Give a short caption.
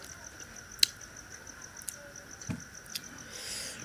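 Eating by hand from a clay plate: fingers gathering rice against the terracotta, soft chewing, and a few sharp clicks now and then. A steady high-pitched trill runs under it all.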